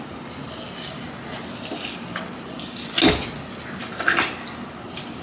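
Two metal forks pulling apart slow-cooked pork loin in a slow cooker's ceramic crock, faint and wet. A sharp clink of a fork against the crock comes about three seconds in, and a few lighter clicks follow a second later.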